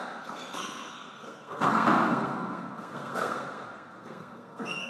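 Squash rally: the ball is struck by rackets and smacks off the court walls in a string of sharp hits, the loudest about two seconds in. Court shoes make short squeaks on the wooden floor about a second in and again near the end.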